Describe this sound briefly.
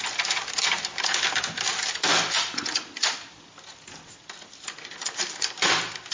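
Wire connectors and flat ribbon cables being unplugged by hand from a laser printer's main board: irregular small plastic clicks and rattling.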